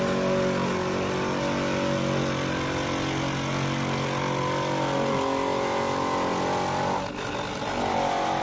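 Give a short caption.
Electric ice crusher running, its motor humming under the steady grinding rasp of ice blocks being shaved into the bowl.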